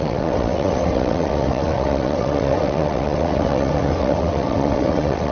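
Steady murmur of a vast crowd of pilgrims, heard from above as a constant low drone with no single voice standing out.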